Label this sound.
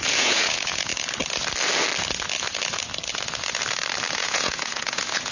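firework fountain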